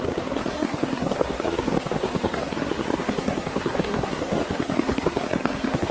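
Piper PA-18-150 Super Cub's Lycoming O-320 four-cylinder engine and propeller running steadily during takeoff, an even, rapidly pulsing drone.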